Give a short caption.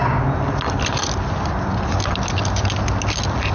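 Metal enamel pins on a Disney pin-trading lanyard clicking and jingling against each other as the lanyard is handled: a scattering of small, sharp clicks over a low steady rumble.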